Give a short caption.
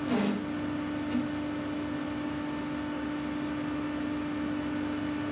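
SCM S520 thicknessing planer running empty with a steady hum.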